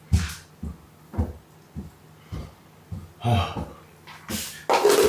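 Footsteps on a wooden floor, dull thuds about two a second, then a louder burst of rustling noise near the end.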